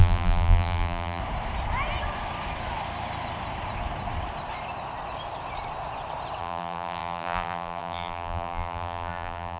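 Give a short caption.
Outdoor farm ambience.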